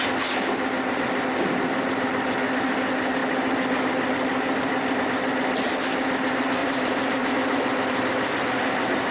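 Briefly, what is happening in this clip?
Ship's engine running steadily under a constant rush of noise.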